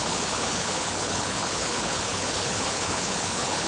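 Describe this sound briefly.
Steady, even rushing noise with no breaks or changes in level.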